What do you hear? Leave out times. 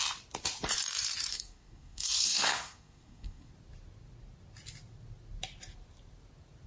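Small plastic beads, sprinkles and glitter being shaken out of little jars and a plastic scoop into a plastic bowl of clear slime.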